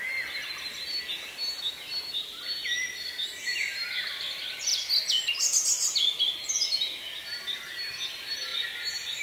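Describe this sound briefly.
Songbirds singing and calling from the trees: many short high chirps and quick falling notes, overlapping, with a thin steady high tone underneath.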